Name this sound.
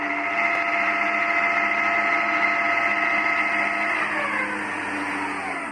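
tractor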